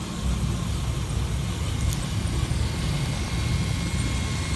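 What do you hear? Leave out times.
Radio-controlled rock crawler on an Axial SCX10 chassis driving through grass and onto gravel, its electric motor giving a faint steady whine over a low rumble, with a few clicks.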